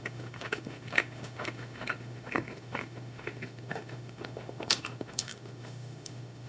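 Close-miked chewing of a pizza slice: soft mouth clicks and small crunches, with a louder bite about five seconds in. A faint steady hum lies underneath.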